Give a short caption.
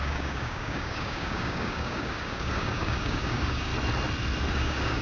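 Steady wind rumble buffeting the microphone of a camera riding on a moving motorbike, over the motorbike's engine drone.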